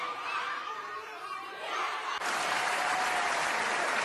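Audience cheering and shouting. About two and a half seconds in, it switches suddenly to louder, steady applause.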